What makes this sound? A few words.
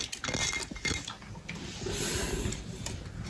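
kitchen utensils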